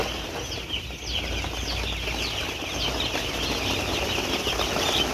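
Thousands of two-day-old chicks peeping together in a brooder: a dense chorus of short, high, falling cheeps overlapping without a break.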